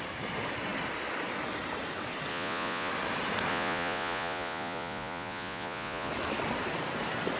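Gentle surf washing on a beach as a steady hiss, with one sharp click about three seconds in.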